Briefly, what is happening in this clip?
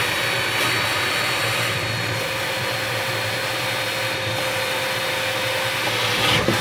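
Wet/dry shop vac running steadily, its hose sucking water and debris out of the bottom of a sump pit.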